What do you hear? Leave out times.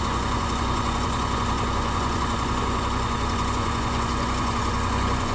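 Swaraj 855 FE 4WD tractor's three-cylinder diesel engine running steadily as it pulls a rotavator through field stubble.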